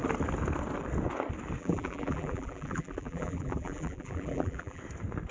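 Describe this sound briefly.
Enduro mountain bike descending a snowy trail: wind buffeting the microphone over a low rumble from the tyres, with many quick rattles and knocks from the bike.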